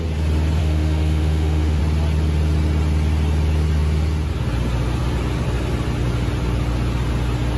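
Steady drone of a light airplane's engine and propeller, heard inside the cabin. Its low tone shifts about halfway through, and it cuts off abruptly near the end.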